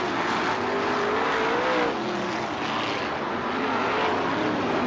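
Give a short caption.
Several winged sprint cars racing on a dirt oval, their V8 engines rising and falling in pitch as they accelerate down the straights and lift for the turns.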